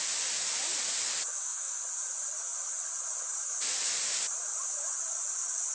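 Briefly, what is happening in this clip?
Steady rushing hiss of a waterfall, strongest in the high register.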